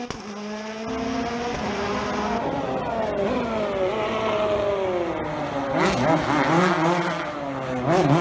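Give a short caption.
Rally car engines revving hard through a tight chicane, the pitch climbing through the gears and dropping sharply on lifting off, several times over as the cars run through.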